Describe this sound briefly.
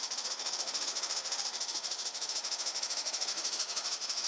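Gauge one live-steam model locomotive running with a train, giving rapid, even exhaust chuffs over a steady hiss of steam.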